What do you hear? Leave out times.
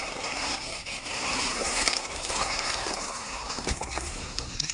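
1/10-scale RC rock crawler's 16-turn Reedy electric motor and drivetrain whining, the pitch rising and falling with the throttle as it crawls, with scattered clicks and scrapes from the tyres and chassis on the ground.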